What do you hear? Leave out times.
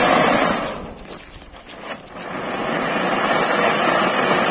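Double anar (flower-pot fountain firework) spraying sparks with a loud rushing hiss. The hiss comes in two surges.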